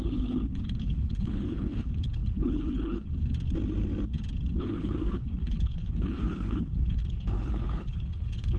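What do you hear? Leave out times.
Drill press and shop dust collector running with a steady rumble.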